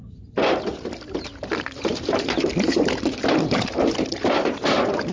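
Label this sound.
puppy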